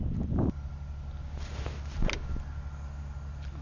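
A golf iron striking the ball: one sharp click a little over two seconds in, with a brief ring after it. Before it, a low wind rumble on the microphone.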